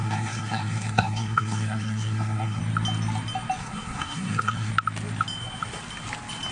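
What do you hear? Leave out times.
Bells hung on grazing water buffalo clink and clank irregularly as the animals move.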